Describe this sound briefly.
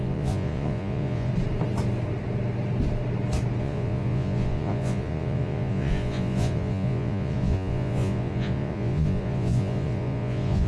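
Steady low hum with irregular soft taps and knocks from a weighted foot touching down on an exercise mat during standing hip abductions with ankle weights.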